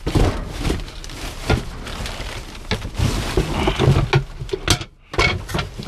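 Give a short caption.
Plastic garbage bags crinkling and rustling as they are pulled about and shifted by gloved hands in a dumpster, with scattered knocks from trash being moved.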